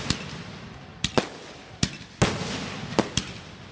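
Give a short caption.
Aerial firework shells bursting in quick succession.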